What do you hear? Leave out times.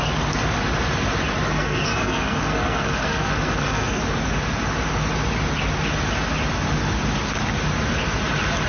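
Outdoor morning ambience: small birds give short chirping trills now and then over a faint steady insect drone and a low background hum.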